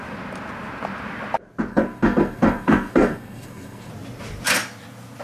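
A steady background hum that cuts off abruptly, then a quick run of about six sharp knocks in just over a second, followed by one softer knock.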